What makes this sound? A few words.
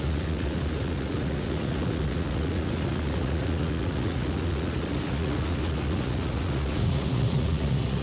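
aircraft engine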